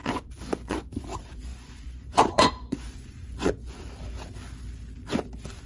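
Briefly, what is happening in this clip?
Fluffy snow-butter cloud cream slime being stretched, pressed and squished by hand, giving irregular crackling sizzles and little pops as trapped air escapes.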